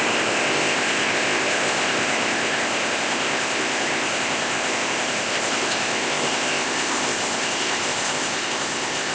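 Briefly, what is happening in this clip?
Steady rushing of water spraying and pumping inside a running industrial basket washing machine.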